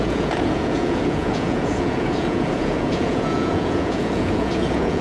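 Steady road and engine noise inside a moving car's cabin, with a single sharp knock about half a second in.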